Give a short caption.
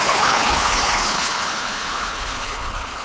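A vehicle passing by.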